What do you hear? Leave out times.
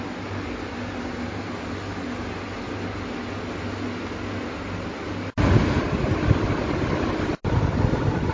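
Steady hum of an induction cooktop's cooling fan, with faint low tones, while the cooktop heats a pan of milk.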